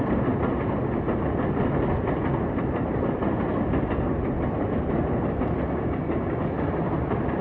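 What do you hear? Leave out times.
An electric train running on the tracks.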